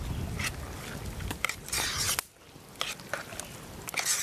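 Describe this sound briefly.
A spoon scraping and scooping thick rehydrated food in a camp cooking pot, giving a run of short scrapes and clicks.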